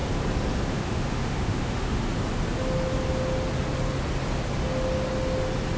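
Steady wash of hiss-like noise from an experimental noise track being played back. A faint held tone near 500 Hz comes in twice for about a second each.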